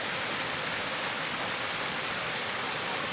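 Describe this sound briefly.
Small waterfall rushing down a rocky stream bed, a loud even splashing hiss.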